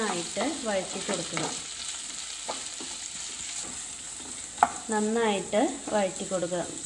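Sliced onions sizzling steadily in hot oil in a non-stick wok while a wooden spatula stirs them, with a sharp knock about four and a half seconds in.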